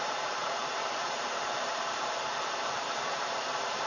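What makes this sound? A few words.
hair dryer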